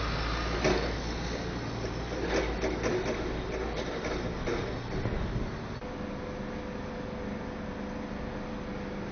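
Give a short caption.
Heavy machinery engine running.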